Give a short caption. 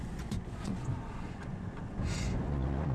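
Nissan Navara pickup's engine and drivetrain running, heard from inside the cab.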